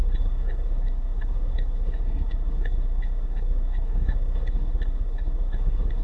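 Car idling with a steady low hum inside the cabin, while the turn-signal indicator ticks evenly about three times a second.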